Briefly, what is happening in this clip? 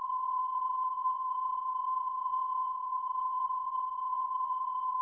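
Videotape line-up test tone.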